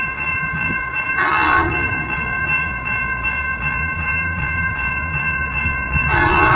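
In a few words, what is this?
train horn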